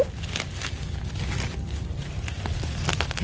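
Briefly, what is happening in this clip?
Bubble wrap crinkling and rustling as hands pull it open and peel it off a candle: a dense, irregular run of crackles.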